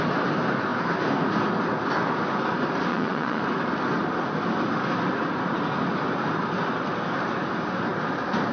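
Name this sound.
ship launch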